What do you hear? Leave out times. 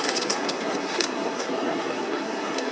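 Potato chips crunching and the chip bag crinkling in a few short, sharp snaps, over a steady rushing noise in the car cabin.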